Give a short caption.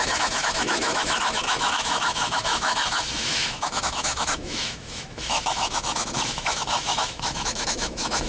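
9B graphite pencil shading on sketchbook paper: rapid back-and-forth scratchy strokes.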